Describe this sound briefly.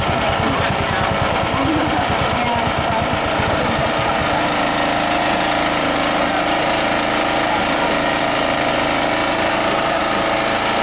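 A small engine running steadily.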